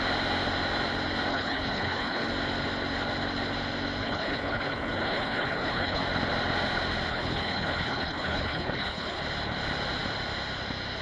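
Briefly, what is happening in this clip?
Apollo RX250 supermoto's 250 cc engine running under way, mixed with wind and road noise on a helmet-mounted camera.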